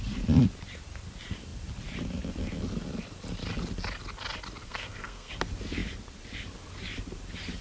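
Domestic cat purring right at the microphone, a low rumble that swells and fades, with scratchy rustling of its fur rubbing against the microphone. A loud thump about half a second in.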